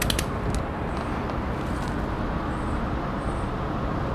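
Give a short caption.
A few sharp metallic clicks from a ratcheting torque wrench turning the front axle bolt.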